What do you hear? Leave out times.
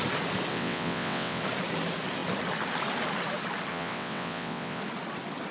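Floodwater running through a street flooded by a cloudburst.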